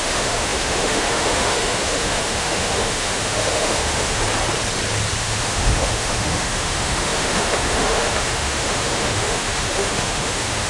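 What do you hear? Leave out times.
Steady, even hiss of water noise, with a few faint knocks and swells.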